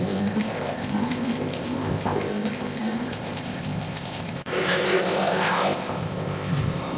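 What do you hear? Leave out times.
Rally cars, a Mini and a Renault Clio among them, driving a twisty stage: the engines rev up and fall back again and again through gear changes and corners.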